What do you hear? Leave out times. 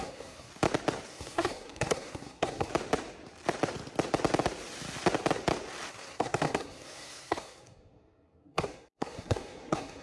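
Fireworks going off in a rapid barrage.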